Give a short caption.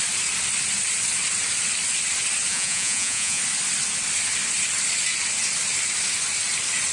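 Hail and rain falling on gravel and grass: a dense, steady hiss.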